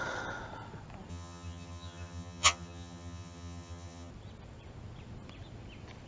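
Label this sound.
ambience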